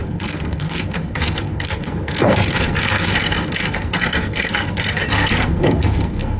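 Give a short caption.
A wrench clicking and clinking against metal as screws are driven through a steel sink bracket into nylon wall dowels, in close rapid bursts of clicks.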